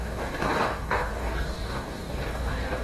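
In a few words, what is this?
chip bag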